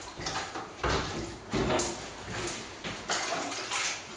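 A wide brush dipped in a plastic bucket of water and swished onto bare brickwork, wetting the wall down before lime plastering: several separate splashy strokes, the loudest about a second in.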